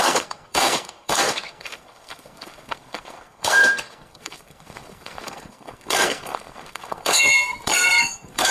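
Pistol shots at steel targets, each hit answered by the clang of a steel plate. There are about eight shots at uneven spacing, and the last three, about a second apart, leave the plates ringing with clear tones.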